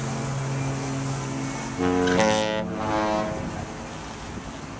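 Cruise ship horn sounding: a long, steady low note, then about two seconds in a louder, brighter note that fades away a couple of seconds later.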